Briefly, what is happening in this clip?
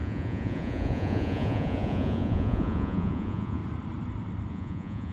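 A passing vehicle heard at a distance.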